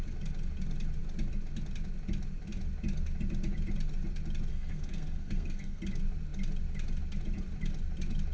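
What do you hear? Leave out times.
Nissan CA18DET 1.8-litre twin-cam turbocharged four-cylinder idling on a cold start.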